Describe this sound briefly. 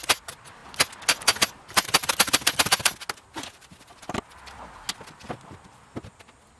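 Intermittent knocks, clicks and scrapes of the wooden cart's door, parts and hardware being handled and moved.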